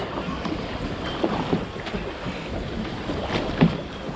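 Wind buffeting the microphone on a boat at sea, with a low rumble and a few short knocks, the loudest near the end.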